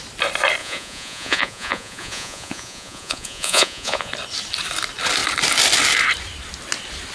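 Irregular knife strikes on a wooden cutting board as fresh herb leaves and green chillies are chopped, with the leaves rustling as they are gathered, the longest rustle about five to six seconds in.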